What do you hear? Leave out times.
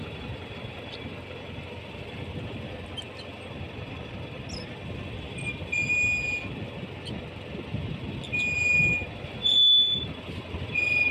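Water splashing and sloshing, with fish thrashing in a net at the surface beside the boat.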